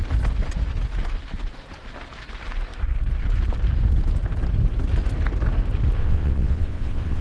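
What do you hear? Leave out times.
Wind buffeting the microphone of a helmet-mounted GoPro and tyres crunching over loose dirt and rock as a mountain bike runs fast down a downhill trail.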